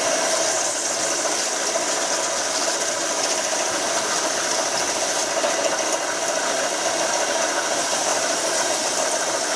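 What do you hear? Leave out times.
Jenn Wei JMY-series multi-axis CNC turning-milling center running: a steady, unbroken machine noise with a constant high tone over it.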